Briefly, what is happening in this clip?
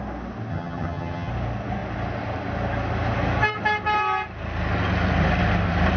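A DAF rally truck's diesel engine running as it drives through sand, growing louder as it approaches.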